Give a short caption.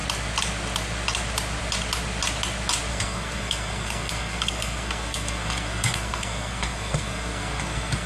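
Four-barrel carburetor's throttle linkage worked open and closed by hand, the throttle blades and return springs snapping back with many quick, irregular clicks. The throttle shaft has just been sprayed with lubricant to stop it sticking and squeaking, and it now sounds better.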